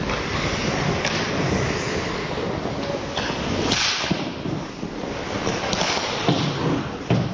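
Ice hockey play on the rink: skates scraping the ice under a steady rink noise, with a louder scraping rush about three and a half seconds in and several sharp knocks of sticks, puck or boards.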